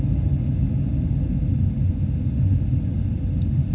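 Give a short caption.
Airbus A318-111 airliner cabin noise on approach, heard from inside the cabin: a steady low rumble of airflow and the CFM56 turbofan engines, with faint steady whining tones above it.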